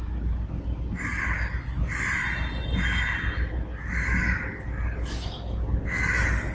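Crows cawing repeatedly: about six harsh caws, roughly one a second with a gap in the middle, over a steady low hum.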